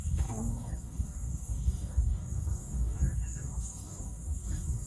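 Steady high-pitched drone of insects in the countryside, with a low rumble underneath and a few faint bird chirps.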